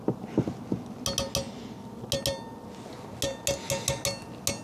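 Sharp metallic clicks, about eleven in small groups of two to five, each ringing briefly, after a few faint knocks: a wire crimping tool working on insulated butt connectors joining electrical cables.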